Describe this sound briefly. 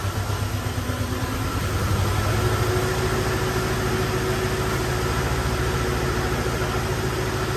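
The engine of a 1994 Chevrolet S-10 that sat uncovered for five years, running and settling into a steady idle.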